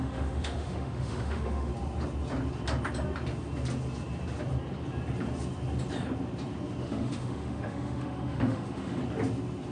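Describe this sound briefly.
Steady machinery and ventilation hum inside a warship's passageways (USS Blue Ridge), with footsteps and scattered clicks and knocks from people walking through.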